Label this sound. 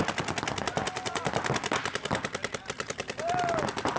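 paintball marker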